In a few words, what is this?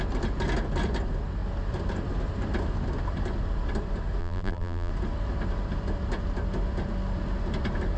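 vehicle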